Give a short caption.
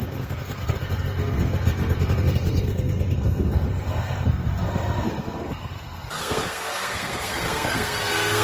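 Taiga Varyag 550 V snowmobile's engine running, heard from the seat.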